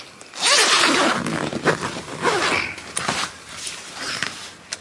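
A long zipper on a large swag carry bag being pulled open in several strokes, the longest and loudest starting just under a second in.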